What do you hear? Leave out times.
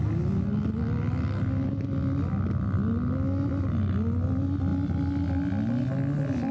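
Engines of several off-road vehicles revving, their pitch repeatedly rising and falling over a steady low engine hum.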